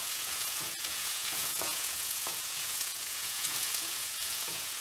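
Sliced onions with curry leaves, green chilli and coriander sizzling in oil in a kadai, being sautéed with a wooden spatula that scrapes and knocks on the pan now and then.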